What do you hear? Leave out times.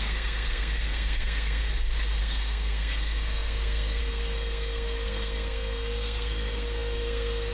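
Scania vacuum tanker's engine and vacuum pump running steadily while sucking out a septic tank.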